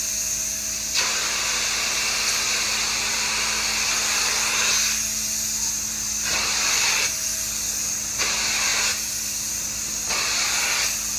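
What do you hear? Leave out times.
Upholstery cleaning extractor running steadily, a constant motor hum under a high hiss.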